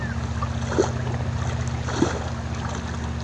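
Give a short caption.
Water sloshing and splashing as a man swims and wades in the sea.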